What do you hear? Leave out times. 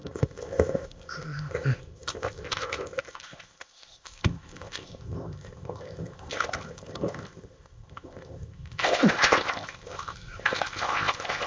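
Shallow water sloshing and splashing in irregular bursts, with scattered small knocks.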